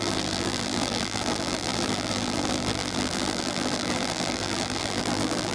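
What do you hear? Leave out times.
Twin-engine Bell 429 helicopter running on the ground with its rotors turning: a steady turbine whine over rotor noise.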